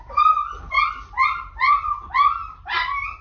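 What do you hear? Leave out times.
Three-week-old livestock guardian puppies crying.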